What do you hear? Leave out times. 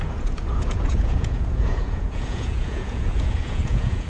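Wind buffeting a helmet camera's microphone while a downhill mountain bike is ridden fast over dirt and gravel, with sharp rattles and clicks from the bike and the ground.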